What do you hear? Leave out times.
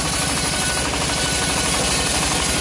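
Homemade engine-driven band sawmill running steadily while its blade cuts an old teak log butt.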